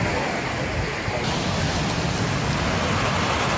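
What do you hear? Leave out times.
Small waves breaking on a sandy beach, with wind on the microphone.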